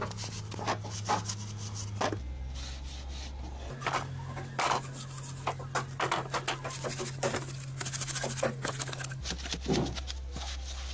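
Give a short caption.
Rubbing and scraping as yellow filler paste is worked over a wooden sewing-machine base box with a sponge and hands, with scattered sharp knocks from the wooden box being handled.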